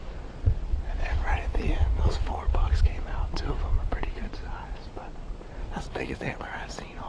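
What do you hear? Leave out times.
A man whispering close to the microphone.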